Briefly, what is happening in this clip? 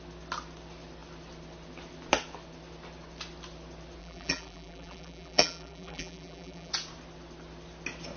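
Eating sounds: about a dozen short, sharp clicks and smacks at irregular intervals.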